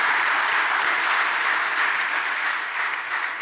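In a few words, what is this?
audience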